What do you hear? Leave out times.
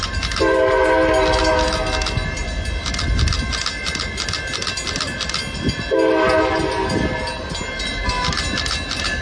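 Locomotive air horn sounding the grade-crossing signal: two long blasts and a short one, as a train approaches a crossing.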